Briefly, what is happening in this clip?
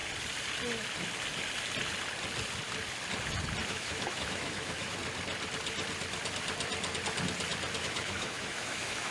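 Water spraying from the open end of a garden hose onto grass: a low, steady hiss.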